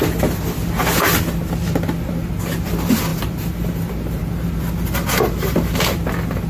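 Cardboard boxes and packaging being handled and opened: scattered rustles and scrapes of cardboard, the loudest about a second in, over a low steady hum.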